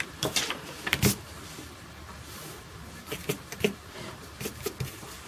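Light taps and rustles of cardstock being handled on a tabletop as a die-cut paper basket is pressed onto a card front with foam adhesive dimensionals; the sharpest tap comes a little over half a second in.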